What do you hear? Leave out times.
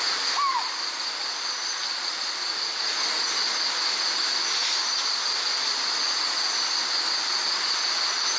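Steady night chorus of crickets, a high continuous trill.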